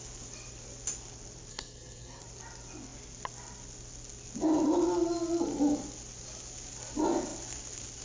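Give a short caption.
Battered corn dog frying in hot oil.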